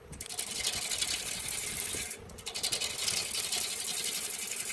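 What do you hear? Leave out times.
Wood lathe spinning a large wooden blank while a turning gouge cuts into it: a rapid chattering rattle of the tool on the wood over the lathe's steady hum.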